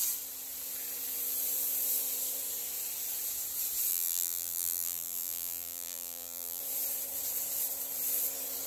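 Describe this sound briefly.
High-pressure water jet from a pressure-washer wand spraying the steel agitator shaft and walls inside a concrete pump hopper, washing off concrete residue: a steady hiss with a faint steady hum underneath.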